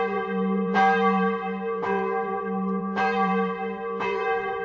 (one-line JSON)
{"title": "Gallardon, France - Gallardon bell", "date": "2010-04-08 12:01:00", "description": "The bell of the magnificent Gallardon church.", "latitude": "48.53", "longitude": "1.69", "timezone": "Europe/Paris"}